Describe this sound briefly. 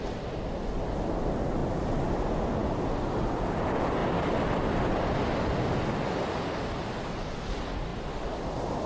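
Gentle surf breaking and washing up a flat sandy beach.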